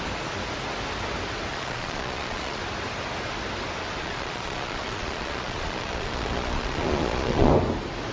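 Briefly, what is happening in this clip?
Steady heavy rain with rolling thunder.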